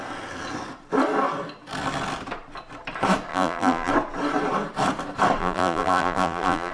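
A small hand-held angled-blade edge tool scraping along the edge of a pine board, cutting into the wood. A couple of slower strokes come first, then quick repeated rasping strokes from about three and a half seconds in.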